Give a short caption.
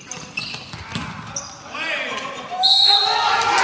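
Live indoor basketball game sound in a gym: a ball bouncing on the court, with players and onlookers shouting and calling out.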